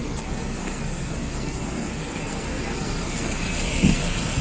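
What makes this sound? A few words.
ambient noise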